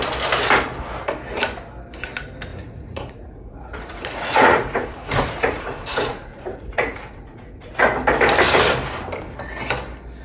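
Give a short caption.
Wooden floor loom being woven.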